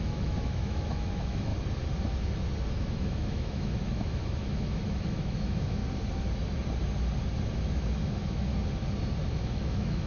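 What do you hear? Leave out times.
Steady cockpit noise of an Airbus A320neo on final approach: a loud, even low rumble of airflow and aircraft systems with hiss above it.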